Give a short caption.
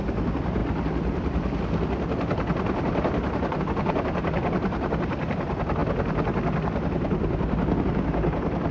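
Helicopter hovering with a loaded sling line, its rotor making a steady fast chop over a low engine drone.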